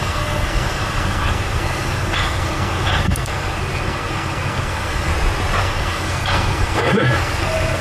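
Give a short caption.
Steady low background rumble from the recording room.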